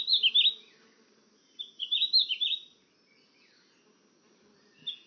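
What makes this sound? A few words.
bird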